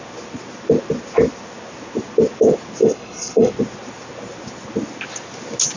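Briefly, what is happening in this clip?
Marker pen writing on a whiteboard: short, irregular strokes and taps.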